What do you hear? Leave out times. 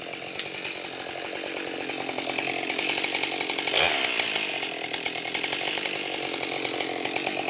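Husqvarna 572XP two-stroke chainsaw bucking a dead fir log into firewood.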